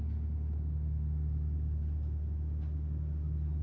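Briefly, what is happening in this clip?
Marine diesel engines running with a steady low drone.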